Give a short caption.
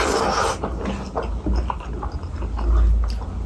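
Close-miked chewing and mouth sounds of a person eating rice by hand.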